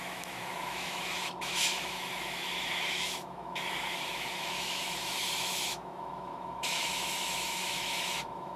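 Gravity-feed airbrush spraying thin coats of paint onto a crankbait lure: about five hissing bursts of around two seconds each, cut by short pauses as the trigger is let off. A steady low hum runs underneath.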